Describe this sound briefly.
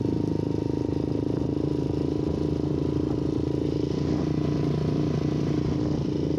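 Small motorcycle engine running steadily while being ridden.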